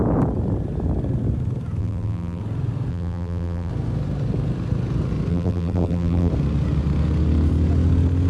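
Motorcycle engine running as the bike rides along a paved road; the engine note gets louder and rises slightly in pitch over the last few seconds as it accelerates.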